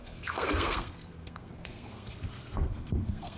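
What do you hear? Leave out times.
A hooked barramundi thrashing at the surface beside the boat as it is brought to the net.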